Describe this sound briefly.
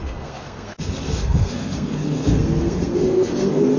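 Rag wiping the Land Rover's bare sheet-metal body panels with wax and grease remover, in repeated rubbing strokes, cleaning off old grime before sanding.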